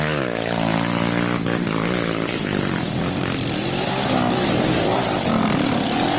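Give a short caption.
Trail dirt bike engines revving hard, over and over, the pitch climbing and dropping with the throttle; at times more than one bike is heard at once.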